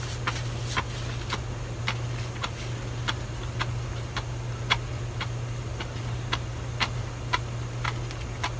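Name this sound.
ticking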